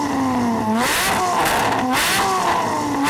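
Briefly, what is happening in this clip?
Porsche Cayman S flat-six breathing through an Armytrix cat-back exhaust, sports cats and headers, revved hard over and over: engine speed climbs and falls back in repeated blips, some in quick succession.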